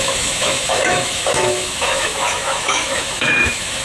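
Spatula scraping and stirring onion-tomato masala in a non-stick pot, in irregular strokes about once or twice a second, over a steady sizzle of the masala frying in oil.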